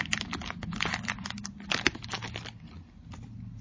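Foil Pokémon booster pack wrapper crinkling and crackling as it is ripped open by hand. The crackle dies away about three quarters of the way through.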